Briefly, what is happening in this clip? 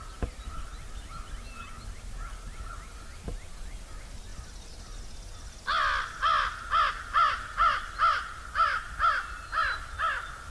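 Turkey yelping.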